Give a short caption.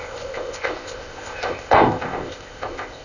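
A rooster crowing.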